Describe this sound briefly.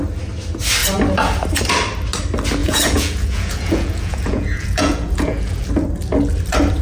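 Metal ladle stirring noodles in broth in a kadhai.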